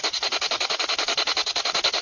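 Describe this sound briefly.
Spirit box radio played through a small portable speaker, rapidly sweeping across radio stations.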